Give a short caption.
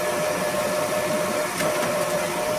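Bench grinder running with a steady motor hum while small aluminium sheet-metal tabs are pressed against the wheel again and again.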